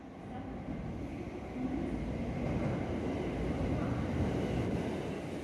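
JR West 683 series electric limited express train pulling into the platform. Its running noise grows loud over the first two seconds as it nears, then holds steady as the carriages roll past.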